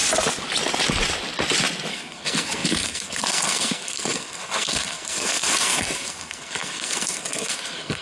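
Footsteps on a rocky, leaf-strewn trail: irregular steps and scuffs on loose stones and dry litter, with brush rustling against the walker.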